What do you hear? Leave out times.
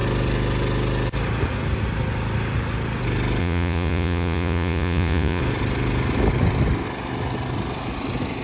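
A small engine running steadily at a constant speed, its tone changing abruptly several times.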